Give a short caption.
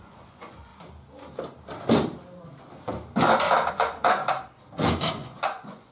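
New double-glazed window sash being handled and fitted into its frame.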